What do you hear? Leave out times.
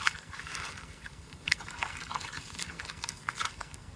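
Bare feet wading through shallow muddy water, with irregular splashing and sloshing.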